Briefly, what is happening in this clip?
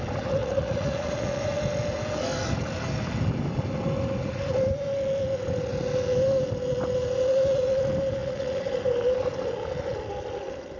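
Electric dirt bike under way: a steady motor whine that wavers with the throttle, over a low rumbling noise.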